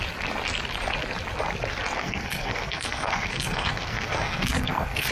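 Wind buffeting the microphone in a snowstorm, with a stronger gust about four and a half seconds in, over soft crunching footsteps in snow.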